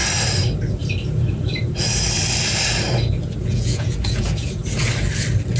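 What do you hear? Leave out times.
Breath blown hard through a drinking straw to push wet pour paint across a rock.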